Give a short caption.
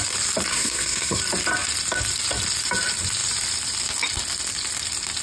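Cumin, mustard seeds and chopped green chillies sizzling in hot oil in a nonstick frying pan, stirred with a wooden spatula, with scattered clicks and taps.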